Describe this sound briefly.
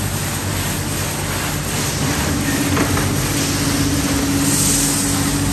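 High-pressure water jets of a tunnel car wash's spray arch and wheel blasters hitting a car, a dense steady hiss over a steady machinery hum.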